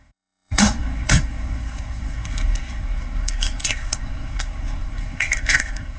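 Eggshells being cracked and broken open into a plastic mixing bowl: two sharp knocks about half a second in, then lighter crackles and clicks as the shells are pulled apart.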